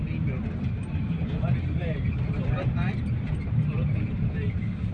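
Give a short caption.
Steady low rumble of road and engine noise inside a moving van's cabin.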